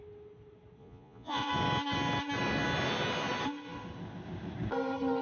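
Air horn of an approaching WDM3A diesel locomotive sounding: a faint steady tone at first, then a loud blast about a second in that lasts about two seconds, and a second loud blast starting about four and a half seconds in.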